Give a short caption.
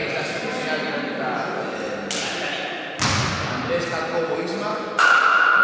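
Echoing sports-hall sound of a basketball game: players' unclear shouting and the thuds of the ball.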